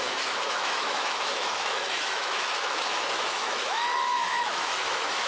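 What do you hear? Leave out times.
Roller-coaster mine train running along its track, heard from on board: a loud, steady rattling rush of wheels and cars.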